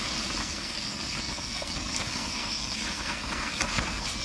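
Canyon Spectral CF mountain bike being ridden down a dirt trail. Wind buffets the action-camera microphone with a steady low rumble, tyres roll over dirt and rock, and the bike gives scattered short clicks and rattles.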